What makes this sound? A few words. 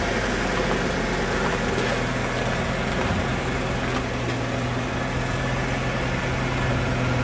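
car engine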